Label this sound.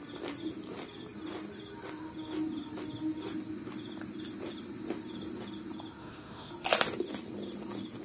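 food crunching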